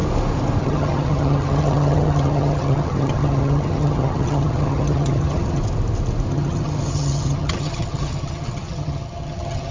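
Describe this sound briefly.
Car driving, heard from inside the cabin: a steady low rumble of engine and tyres on the road.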